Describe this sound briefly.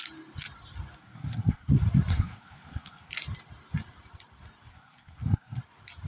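A 3x3 Rubik's cube being turned by hand during a speed solve: irregular sharp plastic clicks as the layers are twisted, with dull low thumps now and then from handling.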